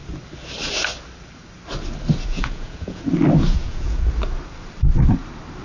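Rustling and low thumps as a cat moves about inside a soft fabric cat house, its body brushing and bumping against the small camera; the loudest thumps come about four and a half seconds in.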